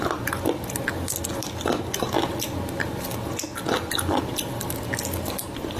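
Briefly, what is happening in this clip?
Close-miked eating of small raw shellfish: irregular sharp clicks of shells tapping the ceramic dish and being pried apart by hand, mixed with wet chewing.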